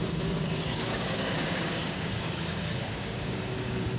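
Road traffic noise: vehicles running past in a steady low hum, swelling about a second in.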